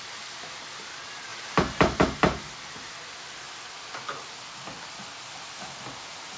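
A wooden spatula knocked four times in quick succession against the rim of a non-stick frying pan, about one and a half seconds in, followed by a few faint clicks and taps.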